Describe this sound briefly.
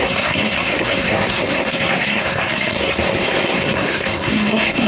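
Water running and splashing steadily in an aquarium setup, with no breaks.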